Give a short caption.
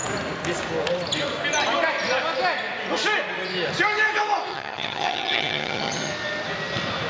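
Futsal play on a wooden sports-hall floor: sneakers squeaking in short sharp chirps, the ball being kicked and bouncing, and players calling out, all echoing in the large hall.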